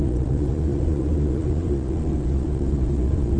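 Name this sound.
car interior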